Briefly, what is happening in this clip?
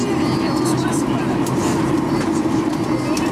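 Steady cabin drone of a jet airliner descending on approach, engine and airflow noise heard from inside the passenger cabin as an even low hum, with faint passenger voices underneath.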